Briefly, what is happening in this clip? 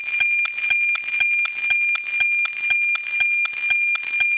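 NOAA 19 weather satellite's APT image signal received on a software-defined radio.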